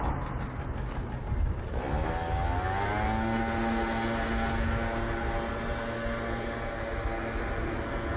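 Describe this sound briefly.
Street traffic: a car passing.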